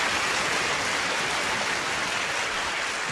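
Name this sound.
audience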